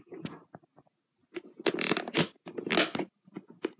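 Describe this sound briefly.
A hard plastic food container handled by hand, its lid clip latches snapping with several sharp clicks over rustling.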